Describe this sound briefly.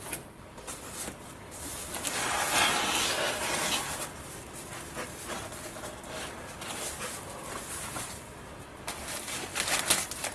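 Rustling, crinkling and scraping of foam packing and foil-faced wing bags as RC glider wing panels are pulled out of a wooden crate.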